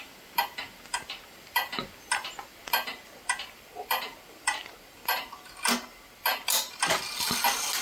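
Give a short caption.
Antique FMS (Mauthe) Vienna regulator pendulum wall clock ticking faintly and evenly.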